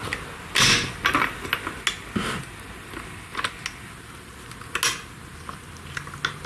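Irregular sharp metallic clicks and clinks from a steel clutch spring being stretched with a hooked spring tool on a chainsaw's centrifugal clutch. The loudest click comes about a second in and another near five seconds, with smaller clicks between.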